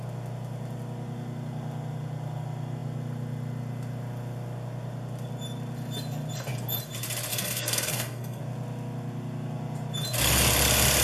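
Industrial sewing machine with a steady motor hum. It stitches in short runs: one about seven seconds in and a louder, longer one near the end.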